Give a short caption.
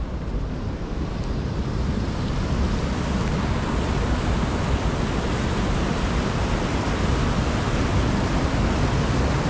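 Rushing water of a waterfall.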